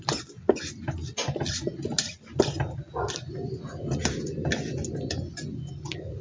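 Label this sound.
pliers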